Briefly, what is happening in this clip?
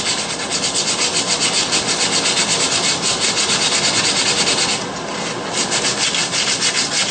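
Hand sanding a steel trailer wheel with sandpaper to take off rust stains and old paint before repainting.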